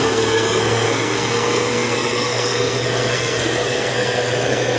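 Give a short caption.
Heavy diesel trucks, among them a Hino, driving uphill past at close range: a steady deep engine drone.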